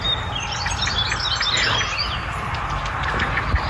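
Small birds chirping and singing over a low steady rumble, with a single dull thump near the end.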